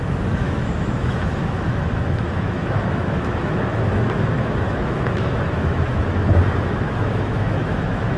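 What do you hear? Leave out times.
Steady low rumble of city street traffic.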